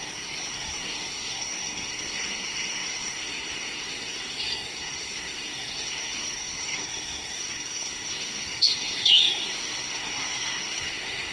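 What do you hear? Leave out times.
Steady high-pitched insect chorus with a few short, sharp bird calls.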